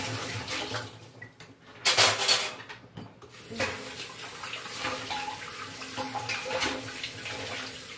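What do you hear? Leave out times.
Water running from a kitchen tap into a stainless-steel sink in spells.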